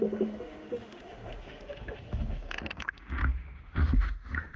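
Muffled underwater sound, then the camera breaks the surface: water splashing and sloshing around the camera housing, with low thuds of waves and wind hitting the microphone.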